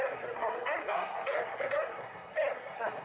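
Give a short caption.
Ibizan hound giving a rapid string of high yips and short barks in play.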